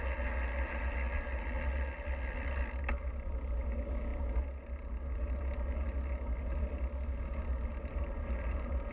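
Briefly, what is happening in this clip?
Steady running noise of a moving vehicle: a heavy low rumble under a continuous hiss.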